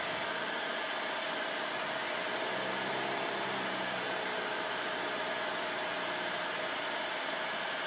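Cessna 172 cockpit noise from the engine and propeller, heard through the pilot's headset microphone as a steady hiss-like drone with a few fixed tones in it. The airplane is on final approach with the power reduced.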